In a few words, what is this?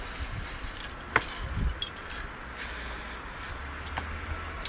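spray paint can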